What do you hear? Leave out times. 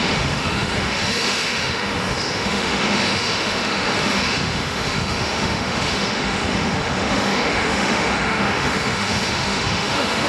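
Jet aircraft turbofan engines running steadily: a constant even rush with faint steady whining tones.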